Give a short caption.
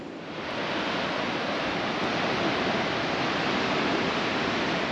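Ocean surf breaking on a rocky shore.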